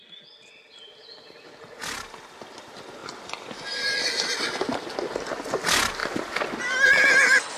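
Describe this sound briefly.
A colony of corvids calling from their nests: a dense run of short, harsh, repeated caws that overlap one another.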